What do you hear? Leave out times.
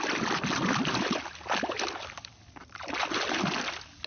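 Water sloshing and splashing in irregular bursts as a small plastic toy tank is swished and rubbed by hand in muddy water to wash it.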